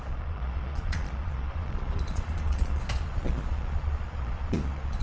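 A few scattered keystrokes on a computer keyboard, sharp single clicks every second or so, over a steady low rumble.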